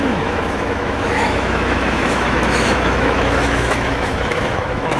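Dual-rear-wheel truck's engine running steadily.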